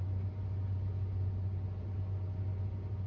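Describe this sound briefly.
Combine harvester heard from inside its cab, a loud, steady low drone of engine and threshing machinery while it cuts durum wheat and unloads grain through its auger into a grain cart.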